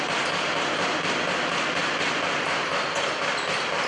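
Basketball arena ambience: crowd noise, cut by a steady run of sharp knocks about two or three a second.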